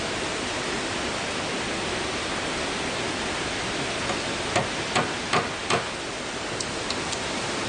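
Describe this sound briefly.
Hammer driving nails into the wooden boards of a small plank roof.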